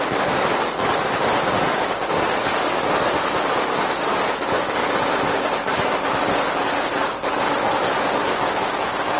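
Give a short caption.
A long string of firecrackers going off in a dense, unbroken crackle of rapid small bangs.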